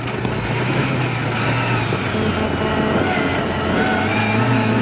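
Lada 1200 rally car's four-cylinder engine running hard at a fairly steady pitch, heard from inside the cabin.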